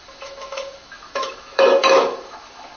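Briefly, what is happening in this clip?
Saucepan, wooden spoon and stainless-steel colander knocking and scraping at a kitchen sink: a string of separate clanks.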